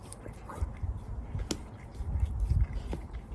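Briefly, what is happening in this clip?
Dog licking and chewing a treat through a plastic basket muzzle, making many small wet clicks, with a few louder low thumps as the muzzle knocks against the hand.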